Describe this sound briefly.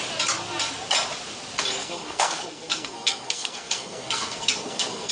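Frying sizzle at a street-food stall's cooking counter, with rapid, irregular clatter and scraping of metal utensils against pots and woks.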